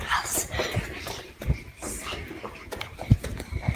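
Hushed whispering, with rustling and thumps of movement and one sharp click a little after three seconds in.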